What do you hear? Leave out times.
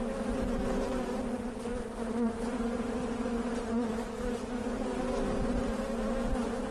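A steady low buzzing drone with a slightly wavering pitch, with a few faint clicks scattered through it.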